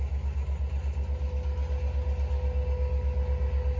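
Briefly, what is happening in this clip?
Canadian Pacific diesel locomotive idling: a loud, low, rapid, even throb that slowly grows louder.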